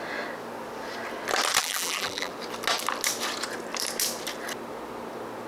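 Blue glittery putty slime being scrunched and squeezed by hand as the thin film of a blown slime bubble is balled back up: a dense run of crackling, squelching pops about one and a half seconds in, then a few scattered single crackles.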